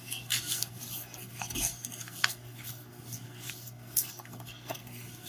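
Pages of a handmade junk journal being turned and handled by hand: soft paper rustling with scattered light clicks and taps, over a faint steady low hum.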